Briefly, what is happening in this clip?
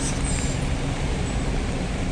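Trolleybuses and traffic on a wet city street: a steady hiss of tyres on wet road and vehicle noise.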